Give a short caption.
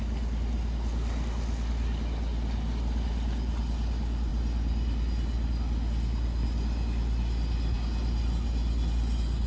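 Fishing boat's engine running steadily as the boat motors past, a low even drone throughout.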